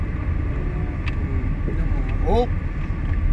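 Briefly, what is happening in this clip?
Car cabin noise while driving: a steady low rumble of engine and tyres on the road.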